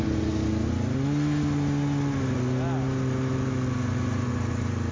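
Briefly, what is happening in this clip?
Snowmobile engine, heard close from the sled carrying the camera.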